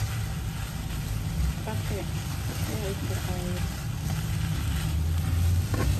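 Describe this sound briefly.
Durian flowers stir-frying in a pan, sizzling steadily while being stirred.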